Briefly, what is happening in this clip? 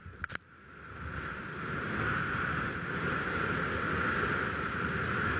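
Wind rushing over an action camera's microphone and skis hissing through powder snow during a fast downhill run.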